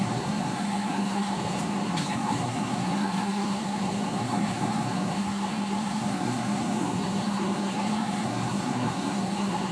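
Steady low electrical hum with a faint, steady higher whine above it, the running of lab equipment.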